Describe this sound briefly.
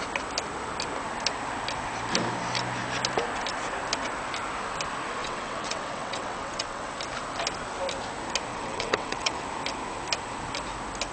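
A small German cuckoo clock's weight-driven movement ticking with a quick, even beat as its pendulum swings.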